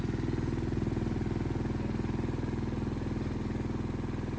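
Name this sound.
tractor engine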